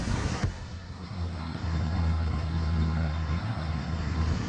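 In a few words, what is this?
gas pump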